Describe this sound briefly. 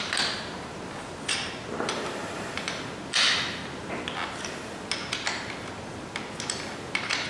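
Irregular metal clicks and clinks from handling and wrenching on a motorcycle's rear brake caliper bracket.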